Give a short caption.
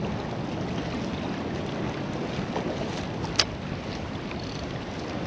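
Steady wind and water noise.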